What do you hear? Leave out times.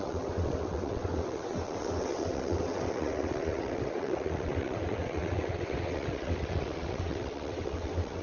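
Ocean surf breaking and washing steadily on the beach, with wind buffeting the microphone.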